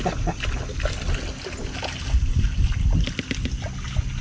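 Lake water lapping and sloshing against a fishing boat's hull, with scattered small knocks and bumps.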